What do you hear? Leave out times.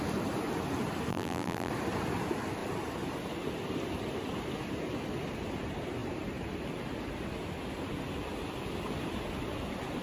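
Kern River running high and fast.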